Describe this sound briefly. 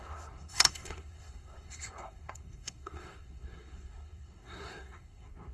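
Metal tools and fixture parts being handled around a camshaft: scattered light clicks and scrapes.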